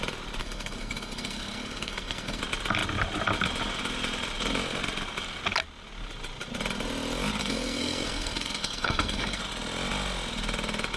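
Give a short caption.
Enduro motorcycle engine revving up and down as the bike is ridden over river boulders.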